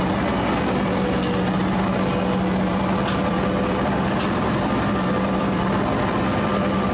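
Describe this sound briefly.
Sakai ER501F road milling machine's diesel engine running steadily under load, a constant low drone with a dense grinding noise over it as its cutter drum works the asphalt.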